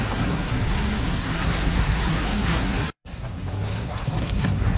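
Truck driving along a rough dirt trail, heard from inside the cab: a steady engine and road rumble under a rushing wind-like noise. The sound drops out for an instant about three seconds in, then carries on with scattered knocks and rattles from the bumpy ride.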